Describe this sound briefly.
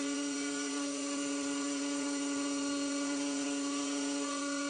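Sainsmart Genmitsu 3018 Pro desktop CNC router running: a steady hum from its spindle motor, with fainter tones that change pitch a few times as the stepper motors move the 1.6 mm bit through the aspen lettering.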